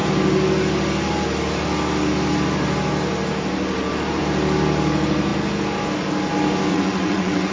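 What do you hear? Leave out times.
Steady drone of a ship's engine-room machinery: a constant hum made of several steady tones.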